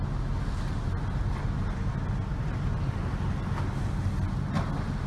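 A steady low rumble with a haze of noise over it, and one sharp crack about four and a half seconds in.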